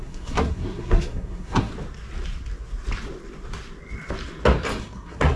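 Footsteps on wooden decking and hardwood flooring: irregular light knocks, about one every half second at first, then a pause, with a brief squeak about three and a half seconds in.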